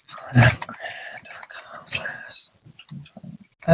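Computer keyboard and mouse: one sharp click about half a second in, then faint, soft key taps while a web address is typed, under quiet muttering. A short voiced sound from the typist comes right at the end.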